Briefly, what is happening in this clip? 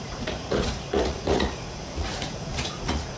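Shredded boiled pork dropped by the handful into a non-stick wok, with soft rustling and irregular light clicks and knocks as a plate of the meat is tipped and tapped against the pan.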